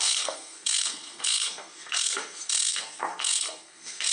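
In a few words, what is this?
ratchet wrench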